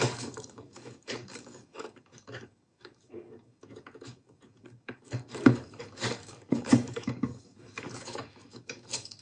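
Plastic clicks, taps and rustling from handling a 1984 VW Rabbit instrument cluster as the tabs of its main connector are pushed in. Irregular, with louder knocks in the second half.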